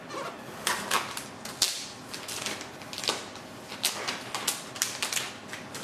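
Irregular crackling and clicking of a clear plastic protective sleeve on a laptop as it is unwrapped and handled.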